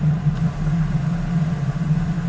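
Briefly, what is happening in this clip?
Vehicle engine running steadily at low speed while the vehicle drives along a sandy dirt track, heard from inside the cab.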